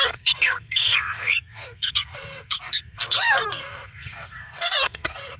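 Grey francolin calling: a quick, irregular series of short pitched calls, most sliding down in pitch, with one rising-and-falling note about halfway through.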